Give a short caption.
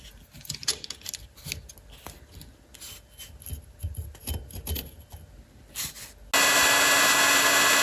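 Hand-tool work: scattered scrapes, clicks and taps.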